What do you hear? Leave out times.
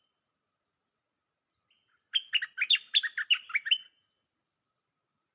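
Stripe-throated bulbul singing two quick phrases of about ten sharp notes each.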